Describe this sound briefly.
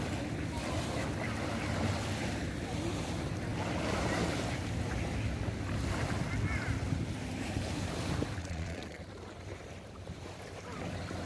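Wind buffeting the microphone with a steady low rumble over small waves lapping on a sandy lake shore.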